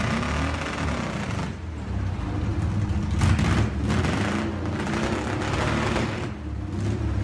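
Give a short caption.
A spray gun hissing steadily as paint is sprayed onto a car body.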